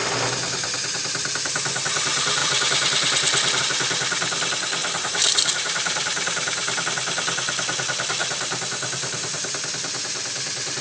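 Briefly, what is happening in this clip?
Bench drill spinning a drum sander attachment against the edge of a wooden lyre frame: a steady rubbing hiss with a few brief louder scrapes.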